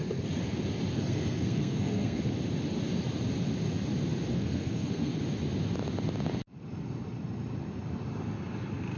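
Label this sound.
surf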